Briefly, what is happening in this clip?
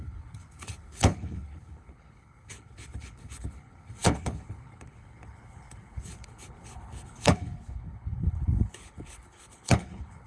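A chef's knife cutting through watermelon rind and knocking on the metal tabletop.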